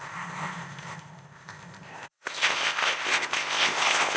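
A steady low hum first. About two seconds in it cuts off, and gloved hands rustle and crunch through dry grass stems and leaf litter, with many small crackles and snaps.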